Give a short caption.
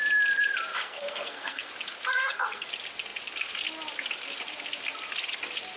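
Steady crackling of food frying in hot oil.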